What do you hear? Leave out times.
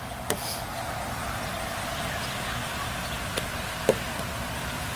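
Baseball bat hitting pitched balls in a batting cage.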